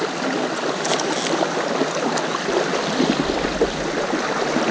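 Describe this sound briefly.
Shallow river water running steadily over gravel.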